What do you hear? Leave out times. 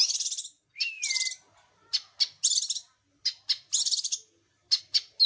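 A kinoi songbird singing in full voice.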